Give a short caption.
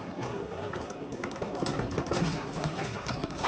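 Foosball table in play: the ball is struck by the rod figures and knocked around the field, giving irregular sharp clacks over steady background noise.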